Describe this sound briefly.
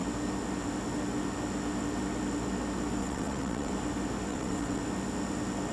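Refrigerator running: a steady electric hum with a low rumble underneath and a faint high whine.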